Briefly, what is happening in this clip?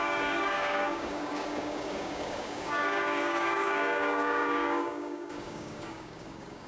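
A train running, with rattling and clicking from the carriages.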